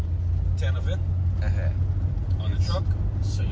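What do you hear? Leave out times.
Inside a moving car: a steady low rumble of engine and road noise while driving.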